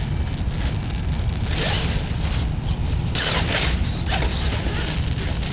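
Radio-controlled rock crawler's electric motor and drivetrain whining in short high-pitched bursts as it climbs and scrabbles over boulders, the loudest burst about three and a half seconds in. Wind rumbles steadily on the microphone underneath.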